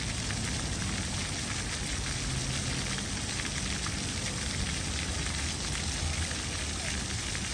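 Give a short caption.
Ground-level fountain jets spraying and splashing onto wet paving.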